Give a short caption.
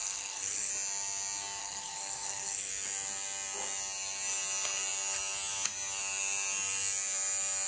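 Beardo PR3058/59 electric beard trimmer running with a steady buzz, its blades pressed against the edge of a sheet of paper.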